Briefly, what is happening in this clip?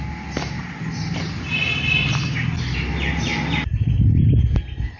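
Outdoor ambience of birds chirping over a steady low hum.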